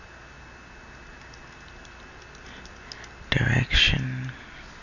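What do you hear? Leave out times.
Soft computer-keyboard typing, a few scattered keystrokes.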